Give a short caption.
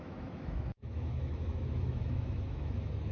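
Street traffic: a double-decker bus and other road vehicles making a steady low rumble.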